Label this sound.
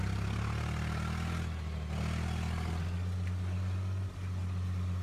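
tractor engine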